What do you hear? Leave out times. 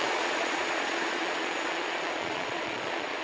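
Freight train of open wagons rolling away over the rails, its wheel and rail noise fading steadily as it recedes.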